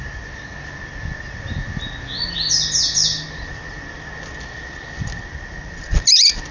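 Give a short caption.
Female papa-capim (yellow-bellied seedeater) calling.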